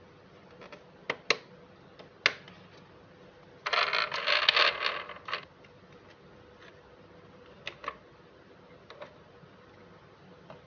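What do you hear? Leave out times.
Unboxing handling sounds: crinkling and rustling of plastic wrapping and packaging in bursts, with scattered sharp plastic clicks and knocks as the robot vacuum and its parts are handled.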